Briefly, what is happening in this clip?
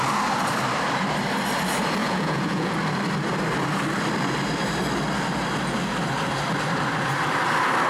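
Tram running along the track.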